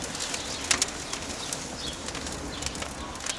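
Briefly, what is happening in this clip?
Outdoor ambience with small birds chirping faintly.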